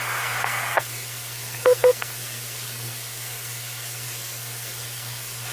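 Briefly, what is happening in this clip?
Radio audio with a steady hum and hiss, a few short clicks and blips.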